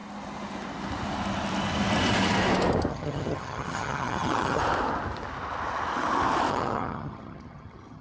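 Road vehicles driving past at close range: a lorry goes by first, its engine giving a steady low note, followed by a van and then a car. Each pass swells and fades with tyre noise, and all three have died away near the end.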